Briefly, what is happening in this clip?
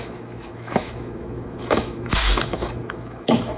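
Paper-crafting sounds: a sliding paper trimmer cutting a card print, with scrapes and clicks of the blade carriage and paper.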